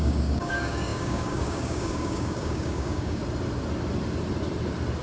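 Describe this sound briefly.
Freight train of tank cars rolling past close by, a steady low rumble.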